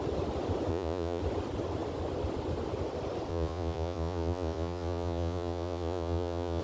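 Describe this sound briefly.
Ocean surf washing steadily onto a beach: an even, unbroken rush of breaking waves.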